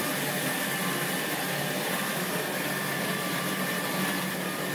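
Claas Arion 640 tractor running steadily while driving a Keenan 170 feeder wagon, a continuous mechanical drone with a thin steady whine on top.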